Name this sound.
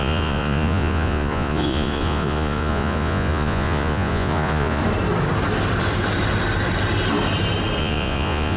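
ambient noise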